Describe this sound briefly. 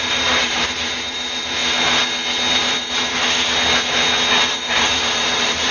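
Portable electric pressure washer running steadily, its motor and pump holding a constant whine under the hiss of the water jet, as it blasts the rear brake drum and hub clean.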